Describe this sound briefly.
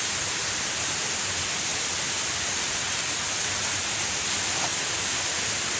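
Steady rush of water from a waterfall, an even hiss with no breaks.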